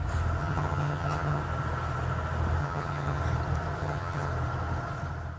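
A sailboat's auxiliary engine running lightly at low revs to charge the batteries: a steady low hum under a haze of wind and water noise. It cuts off abruptly near the end.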